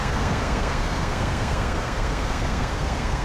Artmaniskis, Lithuania, at ancient mound
newly discovered mound (the place where castle stood) at the Viesa river. windy day, drizzle.